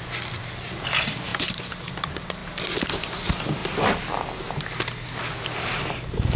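A house cat close up to floor-level cameras: soft knocks, rustles and bumps as it walks up, sniffs and rubs against the lens, with a sharper knock about four seconds in and a low thump near the end.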